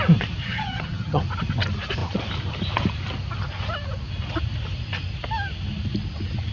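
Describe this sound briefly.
Short squeaks and chirps of a baby macaque, repeated throughout.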